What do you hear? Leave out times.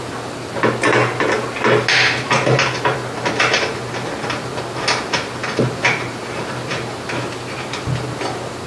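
Irregular small metal clicks and taps of a hex key working screws into a Y-axis mount bracket on an aluminium-extrusion frame.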